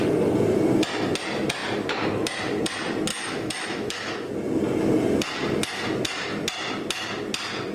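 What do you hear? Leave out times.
Hand hammer striking a handled top tool held on a red-hot steel axe blank clamped in a vise.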